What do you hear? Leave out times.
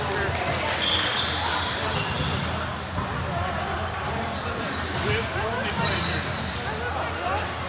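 Busy indoor volleyball gym: balls bouncing and being hit on the hard court floor across several courts, with players' indistinct chatter and calls echoing in the hall. A few short, high squeaks of shoes on the court stand out now and then.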